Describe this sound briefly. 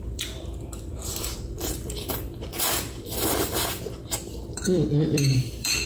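Close-up eating sounds: a metal fork clicking and scraping on a ceramic plate, and spaghetti being taken into the mouth and chewed, in a run of short clicks and wet mouth noises.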